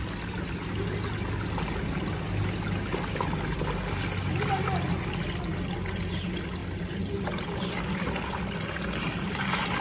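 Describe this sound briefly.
Diesel poured from a plastic jerrycan through a funnel into the fuel tank of a JCB 3DX backhoe loader: a steady trickling stream.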